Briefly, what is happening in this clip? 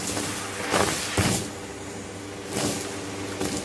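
Hoover Breeze Evo vacuum cleaner running with a steady motor hum while its bare wand sucks up sequins, pom-poms and stuffing from a carpet. Short surges of hissing noise come several times as clumps of debris are drawn into the tube.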